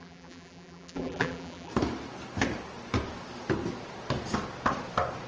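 A run of about a dozen hard thuds, roughly two a second, coming closer together near the end.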